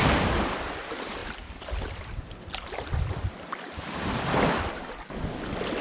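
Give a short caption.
Small waves breaking and washing up on a sandy beach.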